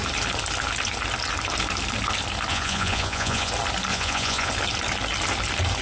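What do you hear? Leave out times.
Breaded chicken fingers deep-frying in hot oil in a pan: a steady crackling sizzle.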